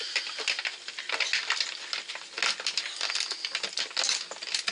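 A small cardboard advent calendar being handled as a numbered door is opened and a mini nail polish bottle taken out: crinkling and rustling of card with small sharp clicks, a few of them louder.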